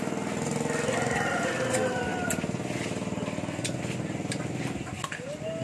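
A steady engine-like hum, such as a motor running nearby, with scattered sharp clicks over it.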